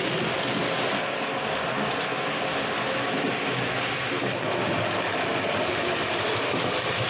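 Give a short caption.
H0-scale model passenger train of Corail coaches rolling along the layout track: a steady rattle with many small clicks of wheels on rails, changing in character with each cut between shots.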